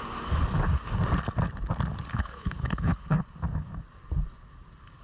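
Sea water surging and splashing over the rocks, a loud rushing burst with sharp crackles that rises about half a second in and eases off near the end, with wind buffeting the microphone.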